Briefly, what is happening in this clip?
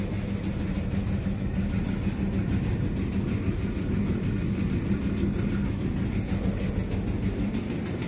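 Motorized sieving machine for granulated palm sugar running with a steady mechanical hum.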